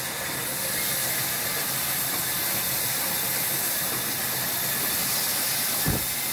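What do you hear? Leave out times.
Band sawmill running steadily with a constant hiss while a large beam of hardwood is guided along the blade.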